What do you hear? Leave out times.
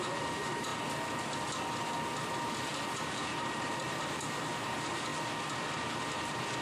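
A miniPelleter 18 pellet mill running steadily as it presses fish feed through an 8 mm die. It gives a constant whine over a dense clatter of pellets pouring from the chute into a plastic tub.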